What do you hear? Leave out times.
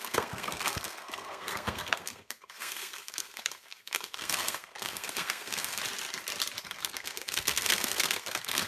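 Foil inner bag of a corn flakes box crinkling as it is pulled out, opened and tipped over a bowl, with the dry flakes rattling into the bowl.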